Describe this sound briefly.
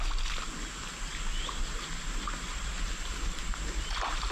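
Outdoor pondside ambience: wind buffeting the microphone with a constant low rumble, under a thin steady high-pitched drone.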